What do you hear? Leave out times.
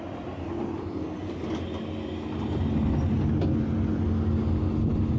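Tracked excavator's diesel engine running under load as the boom and bucket work.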